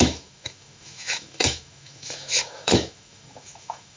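Pokémon trading cards being flipped through by hand: three sharp card snaps about 1.3 s apart, with fainter card rustles between.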